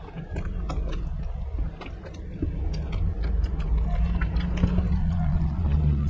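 Close-miked chewing of vada and idli, with many short wet mouth clicks and smacks, over a steady low rumble.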